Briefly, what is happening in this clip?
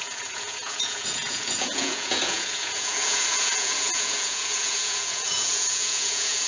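Chopped tomatoes and browned onions sizzling in hot oil in an aluminium pressure cooker, stirred with a metal slotted spatula that clicks and scrapes against the pan.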